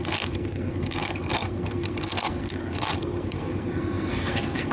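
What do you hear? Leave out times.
Plastic 7x7 speed cube being turned by hand.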